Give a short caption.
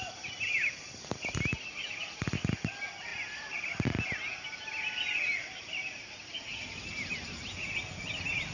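Outdoor chorus of many small birds chirping and trilling at dusk, a few lower whistled calls among them, over a steady high-pitched drone.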